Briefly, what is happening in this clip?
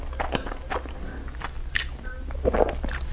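Close-miked eating of a chocolate-coated bread roll.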